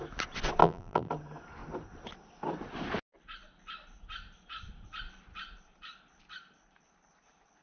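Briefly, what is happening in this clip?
Hollow knocks and scraping of an aluminium jon boat being pushed through reeds over a levee.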